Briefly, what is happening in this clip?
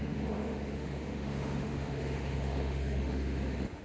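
Wind on the microphone and surf washing on a sandy beach.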